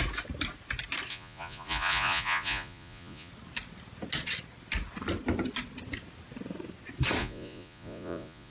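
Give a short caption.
Irregular light clicking and tapping, typical of a dog's claws on a tile floor as it moves about.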